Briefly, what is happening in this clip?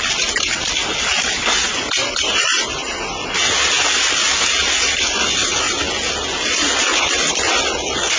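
Hands scooping and scraping loose dry soil and handling mud, heard as scattered scrapes, clicks and taps over an outdoor noise bed.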